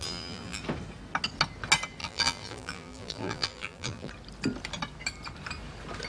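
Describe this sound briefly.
Spoons clinking against soup plates and glassware at a dinner table: scattered light clinks, many with a short ringing tone.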